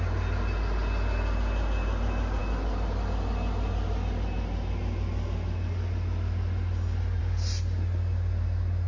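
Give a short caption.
Passenger train passing at speed.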